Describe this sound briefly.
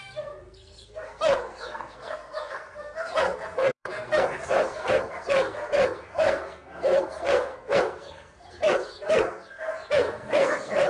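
German Shepherd barking over and over at a helper waving a stick, the aggressive warning barking drawn out in protection training.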